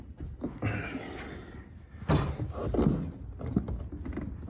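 Plastic parts being worked by hand and forced into place: rubbing and scraping with a sharp knock a little over two seconds in, a second thud about a second later, and a few lighter clicks.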